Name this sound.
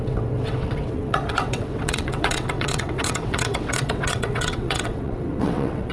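ratchet wrench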